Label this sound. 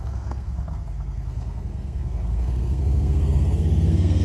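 vehicle engine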